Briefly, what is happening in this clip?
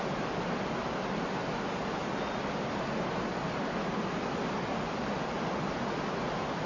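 Wide, low river waterfall: water rushing steadily over the ledge and churning below it.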